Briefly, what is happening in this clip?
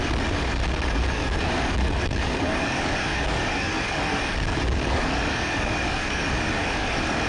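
Loud, steady wind noise on the onboard camera microphone of a Class 1 off-road race car driving fast across the desert, all but drowning out the engine.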